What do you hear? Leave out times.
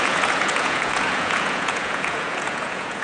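Audience applause, a dense crackle of clapping that fades steadily away.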